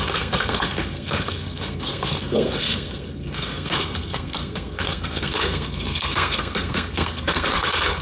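Paper rustling and crinkling with many quick clicks and snaps as a folded-paper dragon puppet is worked open and shut by hand; the snaps come thicker and louder in the second half.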